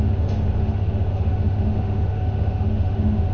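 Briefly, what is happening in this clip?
Ship-to-shore container crane heard from the operator's cab: a steady low machinery hum.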